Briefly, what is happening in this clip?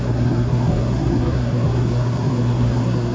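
Freight train of tank cars rolling slowly past.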